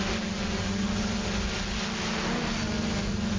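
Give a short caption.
FPV multirotor drone's electric motors and propellers humming steadily in flight, heard from its onboard camera, with wind on the microphone.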